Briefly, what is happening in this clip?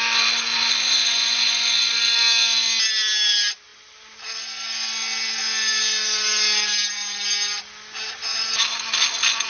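Vermiculite granules rattling and clicking as they are stirred and tipped in a tub.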